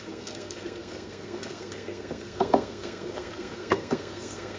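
Pans of aubergine sauce and spaghetti simmering on the hob, with faint steady bubbling and small ticks, and two brief louder clinks about two and a half and three and a half seconds in.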